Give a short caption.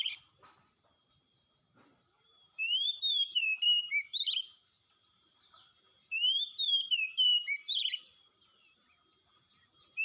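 Oriental magpie-robin singing.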